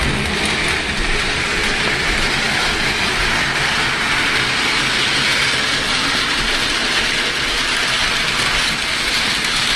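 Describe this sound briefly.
Bachmann Edward model train locomotive running along its track: a steady whirring hiss of its small electric motor and gears and its wheels on the rails.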